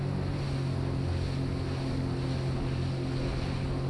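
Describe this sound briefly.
Sea-Doo personal watercraft engine running steadily at speed over choppy water, with the rush of spray and wind buffeting the microphone.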